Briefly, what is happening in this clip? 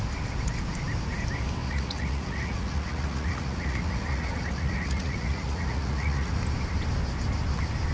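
Koi and goldfish taking floating feed pellets at the pond surface: faint scattered pops and smacks over a low steady outdoor rumble.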